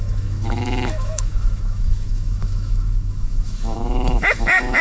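Swans calling as a flock flies over: a short nasal call about a second in, then more calls building into a run of loud, short, bleat-like notes over the last second or so.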